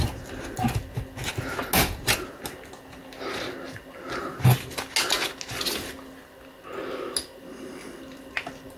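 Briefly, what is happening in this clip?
Sharp metallic clicks and taps as a thin pick pries at the connecting strips on the cells of a DeWalt 18 V lithium-ion battery pack, handled in work gloves.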